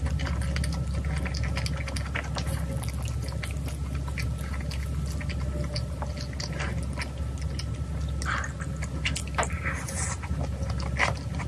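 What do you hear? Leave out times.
Close-miked chewing of spicy tteokbokki with glass noodles, with scattered light clicks of a spoon on a small bowl.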